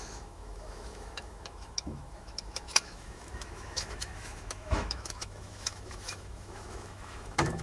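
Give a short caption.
Scattered light metallic clicks and clinks of hand tools and the front brake caliper being handled as the caliper is unbolted and worked off the brake disc.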